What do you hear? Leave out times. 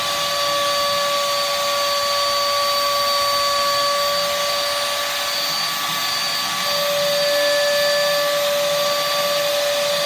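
Compact trim router used as the spindle of a home-built CNC router, running steadily at high speed with an even high-pitched whine and hiss while the gantry carriage moves.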